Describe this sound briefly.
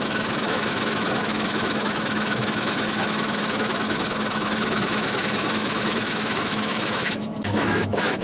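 A metal debit card rubbed by hand on sandpaper to grind down its edge, a rasping of metal on grit in quick back-and-forth strokes.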